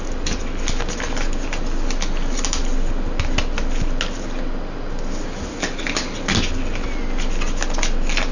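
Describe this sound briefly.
Gloved hands handling trading cards and their wrappers: scattered soft clicks, rustles and crinkles, over a faint steady hum.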